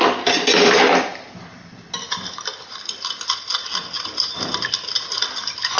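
A metal spoon stirring sugar into water in a bowl to dissolve it, scraping and clinking rapidly against the bowl from about two seconds in. A short noisy clatter comes in the first second.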